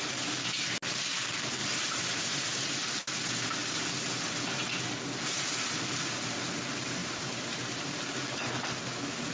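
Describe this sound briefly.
Mung bean sprouts sizzling as they stir-fry in a hot wok, with a metal spatula scraping and tossing them against the pan. The sizzle is steady and loud, and the spatula strokes come through as short scrapes and clicks.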